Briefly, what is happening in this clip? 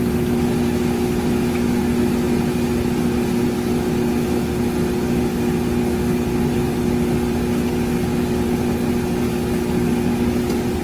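A constant low mechanical hum at a steady pitch, over an even steady hiss.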